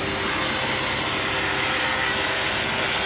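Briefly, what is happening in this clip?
Wadkin table saw running and rip-cutting a long solid oak board, a steady loud machine noise with a dust extractor drawing through the blade-guard hose.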